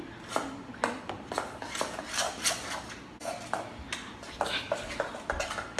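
A kitchen utensil scraping and knocking against a stainless steel mixing bowl in a quick irregular series, clearing out the last of the cake batter.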